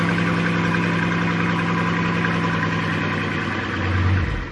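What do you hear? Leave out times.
Bugatti Chiron's quad-turbo W16 engine idling.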